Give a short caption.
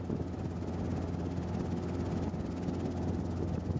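Robinson R22 helicopter running: a steady, loud drone of piston engine and two-blade rotor.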